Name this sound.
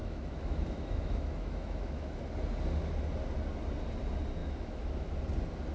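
bus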